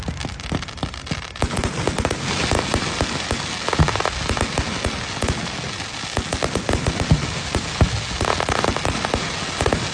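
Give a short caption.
Fireworks display: a rapid series of shell bursts, sharp bangs mixed with swells of rushing crackle.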